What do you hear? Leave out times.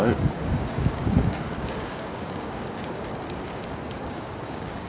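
Soft, steady rustling with light crackles as pellets and a PVA mesh are worked down inside a plastic loading tube by hand.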